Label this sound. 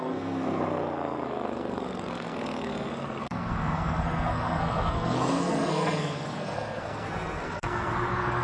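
car traffic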